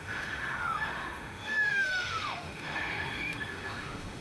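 Killer whales calling underwater: several overlapping whistles, a held tone with sliding whistles over it. The loudest is a long falling whistle about two seconds in, with a shorter rising one a second later.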